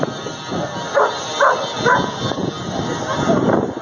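A dog barking three times in quick succession, about half a second apart, over the chatter of people talking.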